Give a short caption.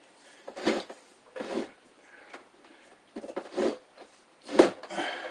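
Electrical cable being fed and pulled through holes in wooden floor joists overhead: irregular clicks, taps and knocks of the cable and hands against the wood.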